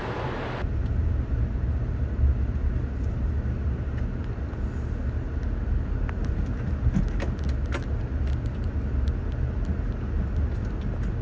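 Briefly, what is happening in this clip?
Car driving along, a steady low road and engine rumble.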